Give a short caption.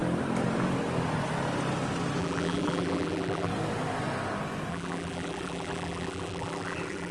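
Road traffic crossing a railway level crossing: truck diesel engines and motorbikes running, with knocks and clatter as wheels roll over the rails.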